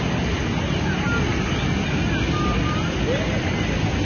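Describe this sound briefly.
Outdoor street ambience: a steady low rumble like traffic, with faint distant voices and a few faint brief whistle-like glides.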